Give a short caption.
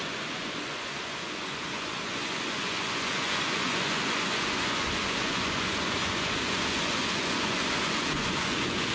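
Sea surf washing against a rocky shore.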